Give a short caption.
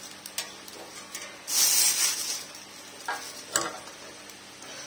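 Parts of a KDK YU50X wall fan being handled and fitted onto the motor shaft: uneven bursts of rustling and scraping with a few sharp clicks and knocks.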